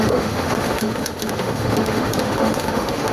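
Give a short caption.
Heavy rain pelting a window, with many sharp taps of drops against the glass over a dense steady patter.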